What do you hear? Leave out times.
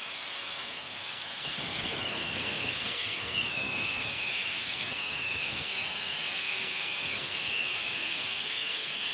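Angle grinder cutting into the steel shell of a hermetic refrigerator compressor.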